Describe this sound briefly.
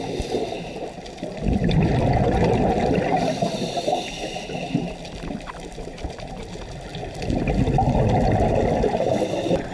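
Scuba divers' exhaled air bubbling out of the regulator, heard underwater.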